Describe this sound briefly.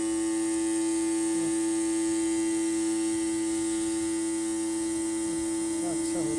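Solar-powered 12-volt DC spray pump running at a steady speed with an even hum, with the hiss of the nozzle throwing a fine spray.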